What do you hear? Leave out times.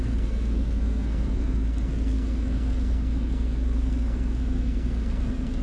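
Steady road noise inside a moving car on a wet highway: tyres on wet pavement and the engine, with a low rumble and a constant hum.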